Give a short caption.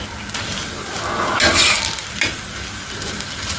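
Poha dosa frying on a tawa with a low, steady sizzle.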